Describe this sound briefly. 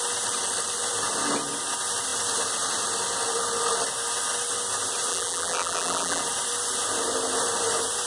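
Electric drill clamped in a vise running steadily, spinning a wooden blank while a hand chisel is held against it to turn it like a lathe, the blade scraping the rotating wood.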